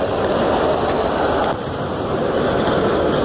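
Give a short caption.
Sounds of futsal play on an indoor court: the ball being kicked and bouncing, with brief high squeaks of players' shoes, echoing in the sports hall.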